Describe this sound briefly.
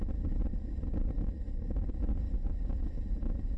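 Steady wind and road rush from a Honda NC750X motorcycle cruising at highway speed, heard from a camera mounted on the bike.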